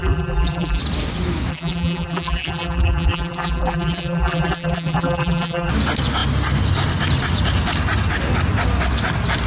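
Staffordshire bull terrier puppy panting, quick and even, becoming clear about three and a half seconds in.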